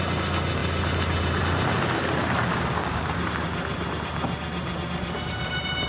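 An old sedan drives past over leaf-covered dirt, its engine and tyre rush swelling to a peak about one and a half to two and a half seconds in and then easing, over a steady low hum.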